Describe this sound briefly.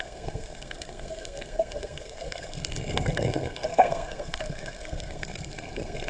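Underwater sound picked up by a camera held below the surface: water surging and sloshing, with many scattered sharp clicks.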